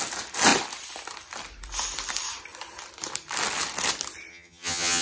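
Foil (Mylar) balloon crinkling and rustling in a series of separate bursts as it is squeezed and held to the mouth to draw helium from it.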